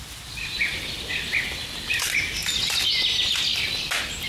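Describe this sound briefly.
Songbirds chirping and twittering in two busy bouts, with sharp clicking notes among the calls, over a faint steady background hush.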